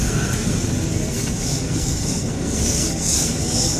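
Jeep driving over a rough dirt trail: a steady low rumble of engine and tyres. Bursts of scraping hiss come about halfway through and again near the end.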